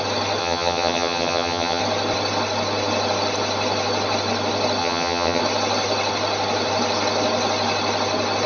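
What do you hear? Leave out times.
Myford lathe running steadily while a boring bar turning between centres cuts the bore of a mild steel cylinder block, hand-fed, with a constant machining noise.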